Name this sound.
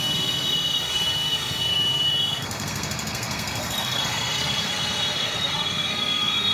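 traffic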